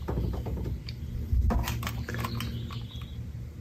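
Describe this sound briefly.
Light clicks and plastic taps as a hand works the clamp meter's buttons and takes hold of the power-window switch panel.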